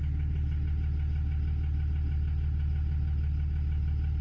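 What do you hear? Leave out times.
Dodge Ram 2500 pickup's engine idling steadily in neutral.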